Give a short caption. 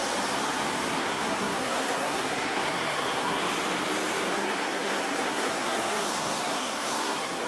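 City street traffic noise: cars and minibuses passing, a steady rushing ambience with passing engine and tyre sounds.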